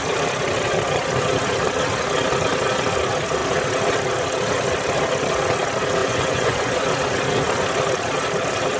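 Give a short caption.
Engine of a motorized outrigger boat (bangka) running steadily under way, a constant hum that holds one pitch.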